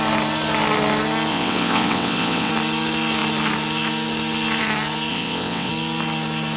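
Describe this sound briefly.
String trimmer turned vertical and run steadily at high speed, its spinning line cutting a sharp edge into the soil along the lawn.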